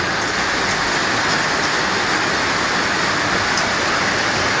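Hailstorm: hail and heavy rain pelting down hard in a loud, dense, unbroken hiss.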